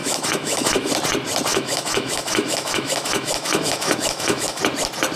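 Hand pump of a cooling-system pressure tester being worked in quick, even strokes, several a second, with a rasping, rubbing sound on each stroke. It is pumping air into the cooling system to bring it up to test pressure, about 15 PSI, to check for leaks.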